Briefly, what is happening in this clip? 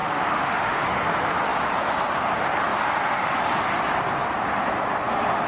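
Steady motorway traffic: lorries and cars passing on a dual carriageway, a continuous rush of tyres and engines.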